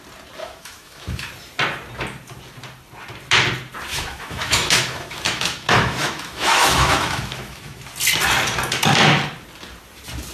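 Handling noises from a power cable and plug being sorted and plugged in: a few sharp clicks and knocks, with bursts of rustling in between.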